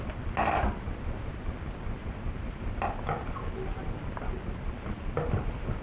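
Handling noise from a monitor's power-supply circuit board being moved about and set down on the table: a short clattering knock a little over half a second in, then a few lighter clicks and taps.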